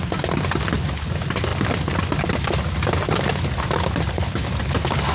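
Small campfire of dry grass tinder and thin split wood sticks crackling: a quick, irregular run of sharp pops and snaps as the kindling catches.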